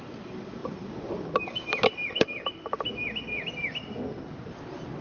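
A bird chirping outdoors: a quick run of short, repeated, high notes, each dropping at the end. A few sharp clicks come about two seconds in.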